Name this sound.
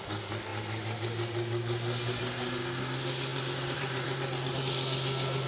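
tractor engine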